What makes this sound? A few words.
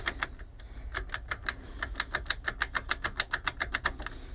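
van electrics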